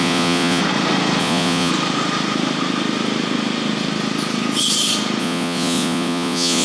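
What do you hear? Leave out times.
Steady outdoor background noise.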